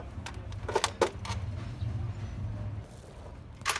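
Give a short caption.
Metal gearbox parts clinking and tapping as a truck gearbox is put together: irregular clusters of sharp metallic clicks and knocks.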